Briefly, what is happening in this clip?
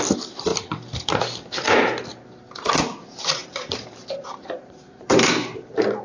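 Cardboard box and its black insert tray handled by hand as the mouse and its braided cable are lifted out: irregular short scrapes, rustles and light knocks of cardboard and plastic.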